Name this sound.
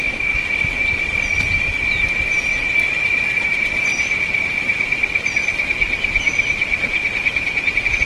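insects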